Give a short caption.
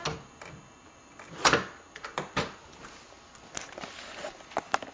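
A run of sharp, irregular knocks and clicks.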